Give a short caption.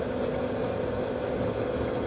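LG DirectDrive front-loading washer-dryer running, giving a steady mechanical hum over a low rumble.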